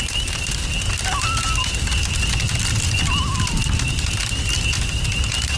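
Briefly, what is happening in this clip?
Campfire crackling with sharp irregular pops over a low rumble, under a steady high cricket trill.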